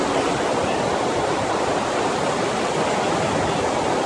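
Steady rush of water pumped across a FlowRider sheet-wave surf machine.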